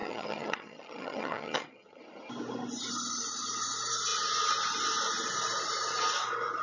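Sliding-table panel saw running. From about two and a half seconds in it cuts through a cabinet panel, a high hiss with a steady whine that lasts a few seconds and then eases off. A single sharp knock comes just before the cut.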